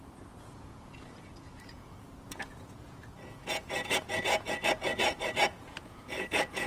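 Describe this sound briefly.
Folding bow saw cutting through a green sapling pole.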